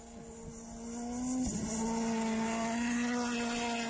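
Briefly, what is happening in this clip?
Ford rally car's engine running hard at steady high revs as the car slides across a snowy stage, growing louder as it approaches.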